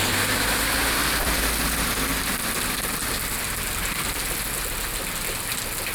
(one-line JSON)
{"title": "Nanchang St., Luodong Township - Rainy Day", "date": "2013-11-07 09:57:00", "description": "Standing in front of a railroad crossing, The traffic sounds, Train traveling through, Binaural recordings, Zoom H4n+ Soundman OKM II", "latitude": "24.67", "longitude": "121.77", "altitude": "8", "timezone": "Asia/Taipei"}